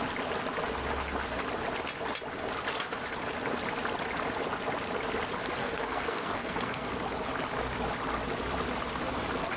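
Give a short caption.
Hot oil sizzling and bubbling steadily in a large cauldron as whole battered chickens deep-fry.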